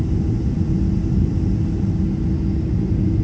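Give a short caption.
Boeing 767-300ER's turbofan engines idling, heard from inside the cabin: a steady low rumble with a constant hum.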